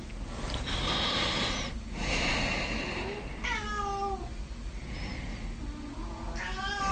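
A cat meowing twice, faintly, about three and a half seconds in and again near the end. A soft rushing noise comes before the first meow.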